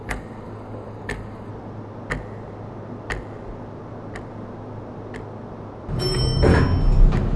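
Wall clock ticking once a second, the ticks growing fainter. About two thirds in, a louder steady low room hum comes in with a brief rustling swell, and the ticking carries on faintly under it.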